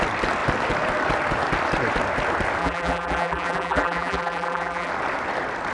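Audience applauding, many hands clapping steadily and fading out near the end.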